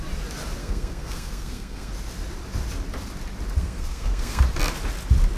dry rock garden, Nanzenji, Kyoto - it rains, shues in plastic bags